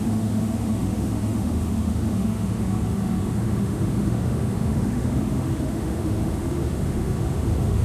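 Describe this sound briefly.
Boeing 777-300ER's GE90-115B engines heard from inside the cabin, spooling up to takeoff thrust.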